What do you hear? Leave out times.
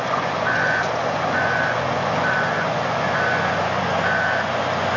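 Komatsu WA600 wheel loader's diesel engine running hard as it works a granite pile.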